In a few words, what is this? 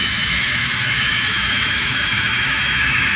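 model train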